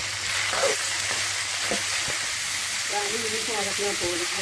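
Sliced onions, tomatoes, garlic and whole spices sizzling in hot oil in a kadai as they are stirred with a steel ladle, with a few sharp knocks of the ladle against the pan.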